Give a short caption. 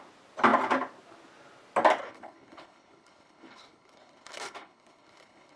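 Dishes and utensils being handled while washing up at a kitchen sink.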